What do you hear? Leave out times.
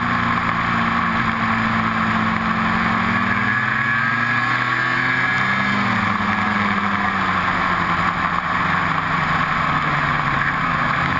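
Ski-Doo snowmobile engine running under way, its pitch rising and falling as the throttle is worked.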